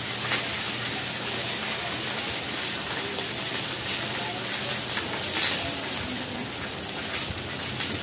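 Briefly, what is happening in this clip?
Strips of pork belly sizzling steadily on a tabletop grill plate, with a few light clicks as the meat is moved.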